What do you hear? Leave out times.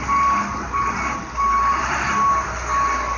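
A steady, loud hiss of floodwater rushing down a street in heavy rain.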